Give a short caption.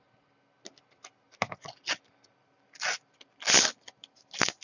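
Panini sticker packet being handled and torn open: scattered light crinkles and clicks.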